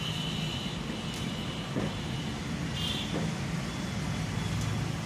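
Steady low hum with a couple of light knocks as the round chamber door of an OCA lamination bubble-remover is shut and its clamp handle worked, the sharpest knock about one and a half seconds in.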